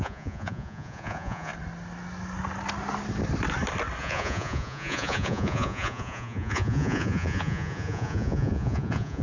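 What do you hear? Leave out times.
Skateboard wheels rolling on a concrete skatepark bowl, with sharp clacks of the board and trucks hitting the surface.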